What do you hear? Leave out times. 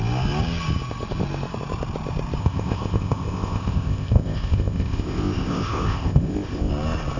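Vintage two-stroke trials motorcycle climbing a rocky slope, the engine revving up and falling back again and again as the rider picks through the rocks.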